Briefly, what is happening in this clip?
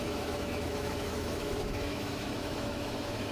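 Metal-cutting band saw running steadily, a constant hum with a steady whine, as it cuts 2-inch square steel tubing.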